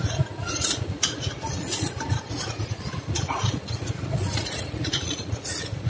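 Fabric scissors snipping through folded cloth, a string of faint, crisp snips at irregular intervals, as the uneven edge of a petticoat panel is trimmed straight.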